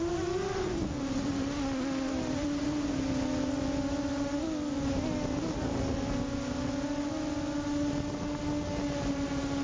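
Electric motor and propeller of an FPV radio-controlled model aircraft, running steadily in flight, heard up close from the onboard camera. Its buzz holds one pitch, rising briefly about half a second in before settling back, with small dips in pitch around the middle.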